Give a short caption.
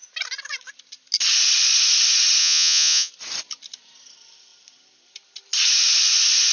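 Metal scraping and clicking as a steel index pin is slid through the holes of an aluminium index plate.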